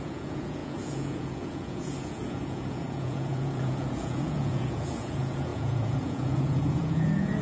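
Coach bus diesel engine running as the bus pulls slowly past, its low drone growing louder as it comes close.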